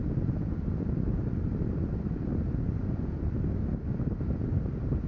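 Steady low rumbling noise with no distinct tone or rhythm.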